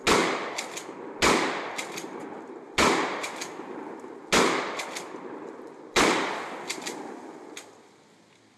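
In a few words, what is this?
shotgun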